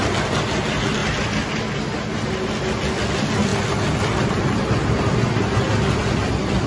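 Lego trains running on plastic track: a steady whir of their small electric motors and wheels.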